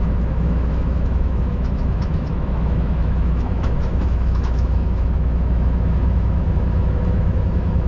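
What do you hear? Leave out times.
Volvo FH 540 truck driving at highway speed: steady engine and road noise.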